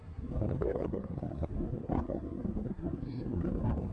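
Wind buffeting the microphone: a loud, uneven rush that rises sharply about half a second in and stays up, with gusty knocks.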